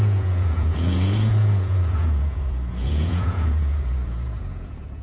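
A 1920s Austin 7's four-cylinder side-valve engine, just crank-started, is revved up and down three times with the hand throttle. Near the end it settles back to a quieter idle.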